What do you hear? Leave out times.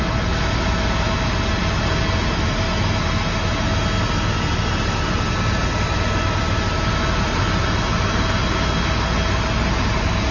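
Tour helicopter in level flight, heard from inside the cabin: a loud, steady low rumble from the rotor with a few steady whining tones from the turbine engine above it.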